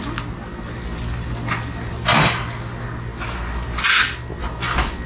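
Background noise of a covered market hall: a steady low hum under faint general noise, with two short, sharp hissing or rustling sounds about two and three and a half seconds in.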